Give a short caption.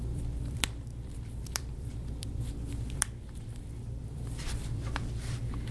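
Hands kneading deep into a person's forearm: scattered sharp clicks and soft skin rubbing under the thumbs, over a steady low hum.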